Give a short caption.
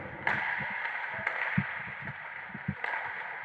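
Hockey skate blades scraping and carving on rink ice close by, a steady hiss broken by scattered knocks and thuds.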